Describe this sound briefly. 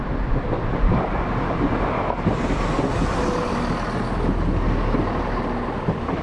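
Southern class 171 Turbostar diesel multiple unit running through the platform without stopping.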